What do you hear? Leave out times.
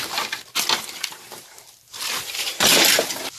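Camouflage clothing and gear rummaged through and pulled off a wardrobe shelf: fabric rustling in bursts, with a few sharp knocks.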